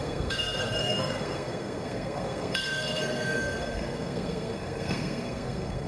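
A metal bell struck twice, about two seconds apart, each ring high and fading over a second or two, over the steady murmur of a sports hall.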